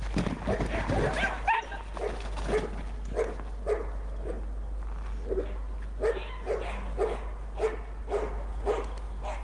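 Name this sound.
dog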